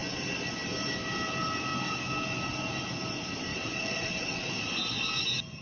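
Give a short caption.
Steady whine of a parked jet airliner on the apron, several high steady tones over a low rumble.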